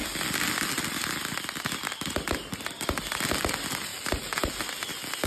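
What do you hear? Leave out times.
Fireworks going off in a steady barrage.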